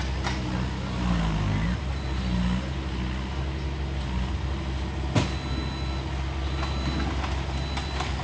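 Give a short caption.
Construction machinery running steadily: a low diesel engine drone, with a few sharp knocks.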